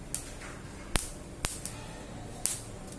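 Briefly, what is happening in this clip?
Mustard seeds popping in hot oil in a steel kadai.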